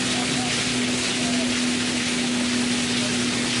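Steady background hiss with a constant low hum underneath; no distinct event stands out.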